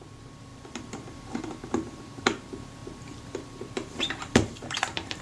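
Small metal clicks, taps and scrapes of a tubular metal tool working against the corroded retaining ring on the back of an old Kodak Retina's shutter, trying to turn it. The sharpest click comes about four and a half seconds in.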